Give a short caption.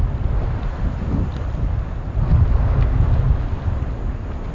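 Wind buffeting the camera microphone in uneven gusts, with small waves lapping in shallow seawater around a wading angler.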